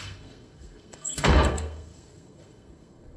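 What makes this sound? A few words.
door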